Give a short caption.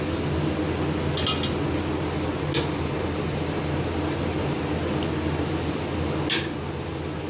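A few sharp metallic clinks of a utensil against a cooking pot, coming singly and in quick pairs.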